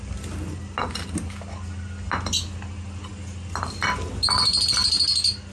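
Terracotta clay feeding bowls clinking as they are set down one at a time on a concrete floor, then a loud burst of rapid lovebird chattering for about a second near the end. A steady low hum runs underneath.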